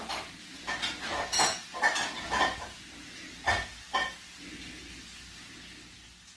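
Cutlery and a ceramic plate being handled on a table: a string of short clinks and knocks, some with a brief ring, two of them about four seconds in. The background fades out near the end.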